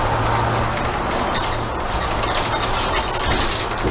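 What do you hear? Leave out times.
Inside a Nova LFS articulated city bus on the move.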